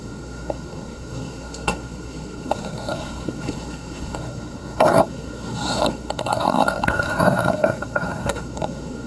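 Handling noise: two sharp knocks about two seconds apart, with faint rustling between and after them, as the camera is moved across the countertop.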